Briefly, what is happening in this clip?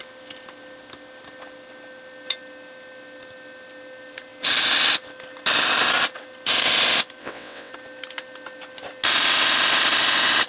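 Lincoln Electric MIG welder laying short stitch welds on a steel tractor grill guard.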